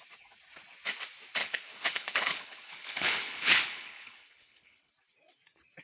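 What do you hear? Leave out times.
A steady high insect drone from crickets or cicadas.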